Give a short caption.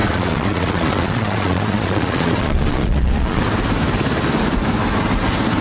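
Marine One, a Sikorsky VH-3D Sea King helicopter, running on the lawn with its turbines and rotors turning: a steady engine and rotor noise with a high whine.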